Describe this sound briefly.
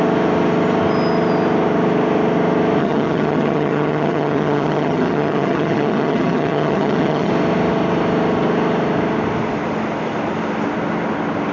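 Locomotive running.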